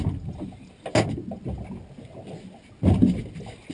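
Water slapping against the hull of a small boat in uneven bursts, with a sharp knock a little over half a second in.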